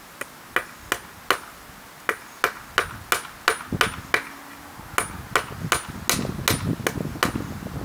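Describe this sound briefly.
Hand hammer striking a metal rod on a hammer-head anvil set in a wooden stump.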